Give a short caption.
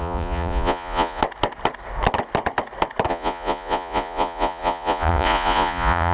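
Gunfire.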